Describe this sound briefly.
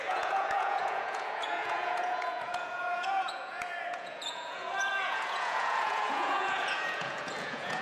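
Basketball game in a large gym: a ball bouncing on the hardwood court amid a hubbub of voices, echoing in the hall.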